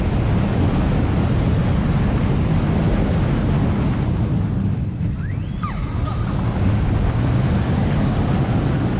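Strong wind buffeting the microphone and the rumble of a steel roller coaster train running at speed through its track, heard from a seat on the train, with a brief faint high squeal about five and a half seconds in.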